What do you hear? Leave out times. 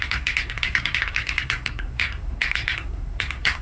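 Fast typing on a Blueberry 65% gasket-mount custom mechanical keyboard with a polycarbonate plate, lubed Geon Black linear switches and GMK Minimal 2 keycaps: dense key clacks broken by a few short pauses.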